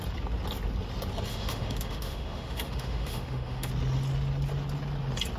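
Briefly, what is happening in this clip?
Steady low rumble of a car interior, with scattered crinkles and clicks of a plastic snack bag being handled.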